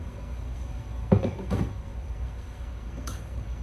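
Cookware clattering in the kitchen: two knocks close together about one and a half seconds in, then a light click near three seconds, over a steady low hum.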